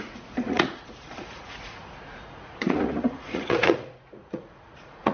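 Plastic knocks and rubbing as the red molded-plastic frame of a sit-on creeper is unwrapped and handled, with a few sharp knocks and a denser clatter about two and a half seconds in as it is tipped over.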